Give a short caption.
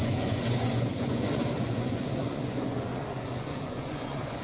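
An electric train passing over a level crossing.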